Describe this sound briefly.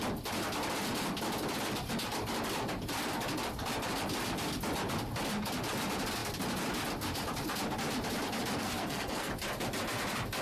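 Hailstones pelting a car's roof and windows, heard from inside the cabin: a loud, dense, unbroken rattle of hard impacts.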